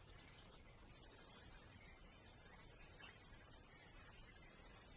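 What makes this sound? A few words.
insects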